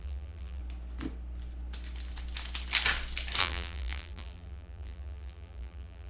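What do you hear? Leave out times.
Foil trading-card pack wrappers being torn open and crinkled in irregular bursts of rustling and crackling, with cards handled between them.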